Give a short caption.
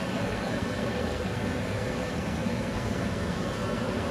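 Pork stew (kilaying) simmering in a pan: a steady, even bubbling hiss.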